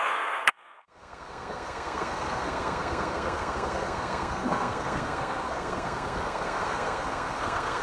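Water sloshing and splashing in a cooler box for about a second, cut off abruptly, then steady surf washing against rocks with wind on the microphone.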